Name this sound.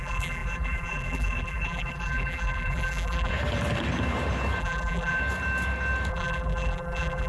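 train horn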